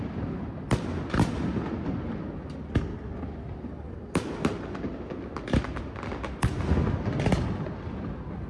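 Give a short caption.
Aerial fireworks display: shells bursting in a rapid, irregular series of sharp bangs.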